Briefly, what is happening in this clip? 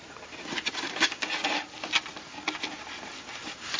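A security cable and its cinch lock device being handled: the cable rubbing and scraping as it is bent and pulled, with a few sharp clicks scattered through.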